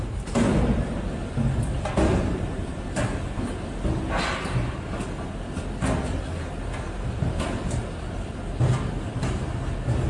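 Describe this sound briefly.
Cable extrusion machinery running with a steady low hum.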